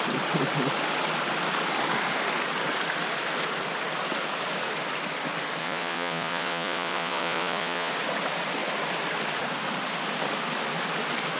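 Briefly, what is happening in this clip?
Creek water rushing steadily over rocks in a canyon.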